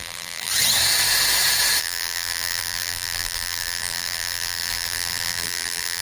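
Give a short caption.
Cordless drill with a twist bit pre-drilling pilot holes through a cabinet panel into a small wooden block, so the block won't split when screwed.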